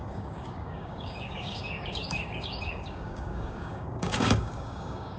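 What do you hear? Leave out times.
Outdoor background with birds chirping in short runs, over a steady low rumble of ambient noise.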